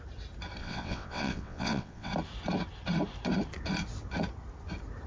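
Small unglazed clay pot scraping on a tray as it is turned by hand, a quick run of about nine short rasping scrapes in the middle.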